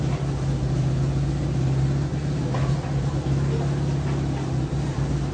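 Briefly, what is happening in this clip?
A motor running steadily with a constant low hum.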